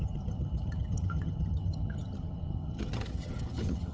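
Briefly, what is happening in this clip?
Gloved hands turning a hollow ice ball frozen in a balloon, the ice giving scattered crackles and taps while unfrozen water sloshes inside the shell. A steady low hum runs underneath.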